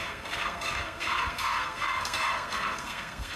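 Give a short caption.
Peanuts being stirred in a frying pan, with the utensil scraping the pan and the nuts rattling in rhythmic strokes.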